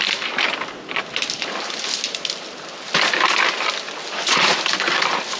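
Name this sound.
palm fronds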